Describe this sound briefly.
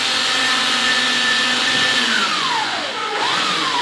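Power drill driving a long screw at an angle through a window's nail flange and rigid foam into a wood stud.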